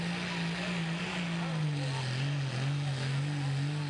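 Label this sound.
diesel pickup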